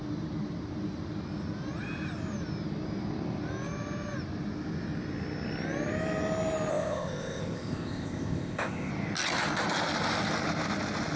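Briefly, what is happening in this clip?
The electric ducted fans of an RC Airbus A330 airliner whine on its landing approach, their pitch rising and falling several times with the throttle.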